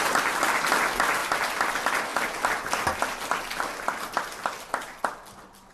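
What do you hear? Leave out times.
Audience applauding.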